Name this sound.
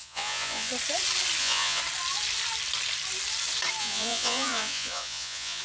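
frying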